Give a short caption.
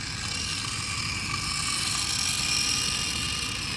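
Electric RC drift car running on asphalt, its motor whine rising and falling with the throttle over a hiss of tyres.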